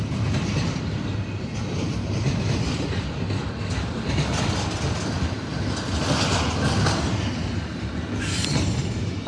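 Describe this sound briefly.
Double-stack intermodal freight cars rolling past close by: a continuous heavy rumble of steel wheels on rail with clickety-clack clatter, rising to harsher, higher-pitched flares several times as the cars go by.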